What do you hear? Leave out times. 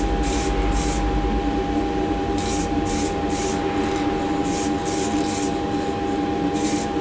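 Aerosol primer spray can sprayed in many short bursts, each a brief faint hiss, often two or three in quick succession, over a steady low hum.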